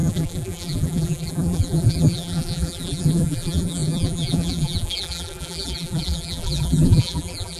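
Birds chirping in rapid short, high, downward-sweeping calls, several a second, over low irregular rustling and soft thuds.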